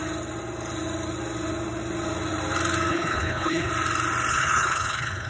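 Wood lathe running with a steady motor hum while a turning tool scrapes the spinning wooden dowel. The cutting noise swells and fades as the tool works, loudest in the second half.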